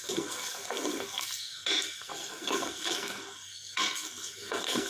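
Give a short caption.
A spoon stirring mutton and yogurt in a metal pot: wet squelching broken by irregular scrapes and clinks of the spoon against the pot.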